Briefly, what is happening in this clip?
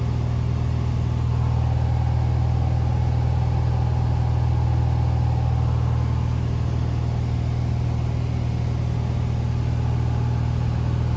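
Cessna light aircraft's piston engine and propeller running at a steady cruise, a loud low drone heard inside the cabin.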